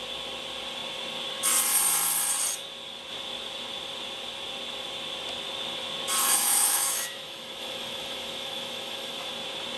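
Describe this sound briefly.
Shopsmith run as a table saw.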